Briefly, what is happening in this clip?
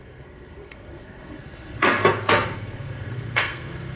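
Espresso prep tools (dosing cup, portafilter and WDT tool) being handled on a countertop, with faint rubbing and two bursts of sharp clinks and taps.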